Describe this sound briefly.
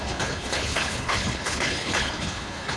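Freight train wagons rolling past on jointed track.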